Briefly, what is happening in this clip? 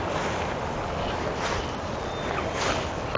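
Bull terrier nosing and chewing at a piece of driftwood in dry grass: rustling of the dry grass with a few sharp clicks.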